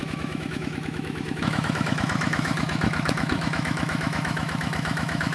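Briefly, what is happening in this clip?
Kubota RT120 walking tractor's single-cylinder diesel engine running steadily with a rapid, even firing beat as it works the tractor through mud.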